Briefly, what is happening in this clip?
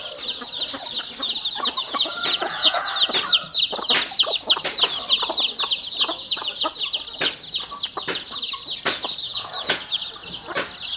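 A flock of chickens: many chicks peeping in a continuous, rapid high-pitched chorus.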